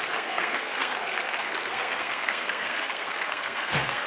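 A church congregation applauding steadily in praise.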